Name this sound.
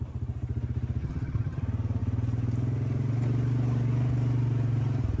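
vehicle engine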